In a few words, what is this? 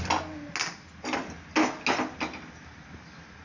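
kitchenware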